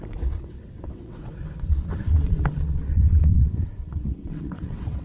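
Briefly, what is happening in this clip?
A hiker's footsteps on rock and dry leaf litter, with frequent short sharp clicks of steps on stone.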